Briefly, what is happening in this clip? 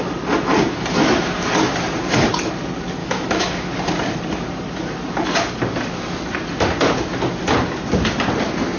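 Bernese Mountain Dog tearing and chewing a cardboard box.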